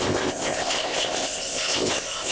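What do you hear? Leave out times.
Compressed-air blow gun hissing steadily as it blasts dried grass clippings off a lawn tractor's fuel tank and fuel line.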